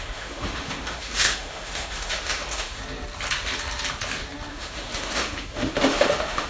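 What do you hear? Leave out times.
Cardboard supplement boxes being handled, opened and emptied by hand: scattered rustles, crinkles and light clicks of packaging.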